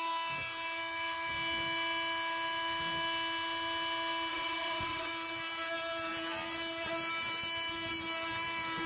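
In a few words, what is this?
multi-tool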